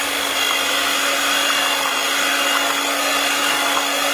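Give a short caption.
Electric hand mixer beating a thick cheesecake batter: the motor spins up with a quick rising whine, runs at a steady pitch.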